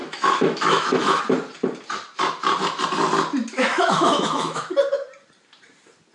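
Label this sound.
human voice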